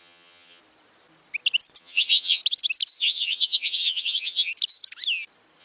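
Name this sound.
goldfinch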